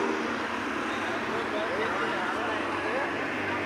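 Steady road traffic noise, with faint voices in the distance.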